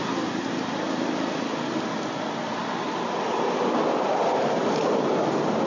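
Steady road traffic noise, swelling about three and a half seconds in as a vehicle passes.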